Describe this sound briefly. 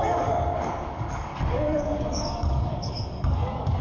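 Basketball bouncing on a hardwood gym floor, with sneakers squeaking and players calling out indistinctly, echoing in a large hall.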